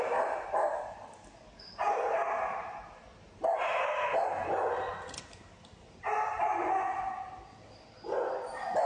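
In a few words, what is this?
dog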